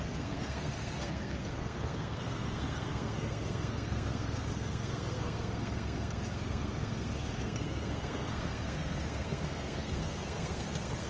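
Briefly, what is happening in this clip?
Combine harvester running steadily while its unloading auger pours threshed paddy into a tractor trolley: a constant low engine hum under the rushing of machinery and falling grain.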